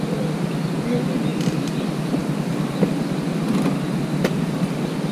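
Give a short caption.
Outdoor ambience: a steady background hiss.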